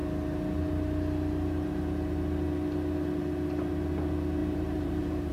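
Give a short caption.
1993 Colchester Magnum 1250 engine lathe running, its 30 hp main drive motor and headstock gearing giving a steady hum and whine as the spindle turns the chuck at a raised speed. A forklift engine runs in the background.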